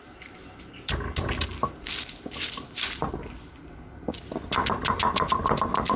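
Stone roller knocking and scraping on a flat grinding stone, crushing garlic cloves: a few scattered knocks and scrapes, then a quick run of about a dozen sharp stone-on-stone knocks near the end.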